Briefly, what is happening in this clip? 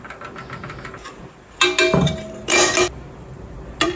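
Plastic cling wrap crinkling as it is stretched over bowls of egg mixture.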